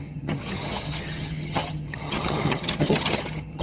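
Clear plastic zip-top bags and old paperwork rustling and crinkling as a hand pushes through them, with a couple of light knocks.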